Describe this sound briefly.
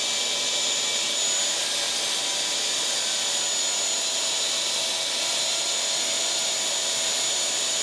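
A vacuum running steadily, its hose held at the bit, while a drill bores a hole up into the underside of a wooden handrail. The sound is an even rushing noise with a constant whine.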